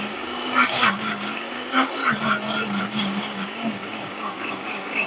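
Electric countertop blender grinding chopped onion, garlic and ginger with a little water into a thick paste: a steady, slightly wavering motor hum with a few sharp knocks, stopping about four seconds in.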